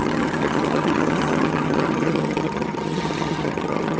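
Small single-cylinder oscillating steam engine, 6 mm bore by 8 mm stroke, running at speed on live steam from its lamp-fired boiler. It makes a steady, fast, even chatter of exhaust puffs and moving parts.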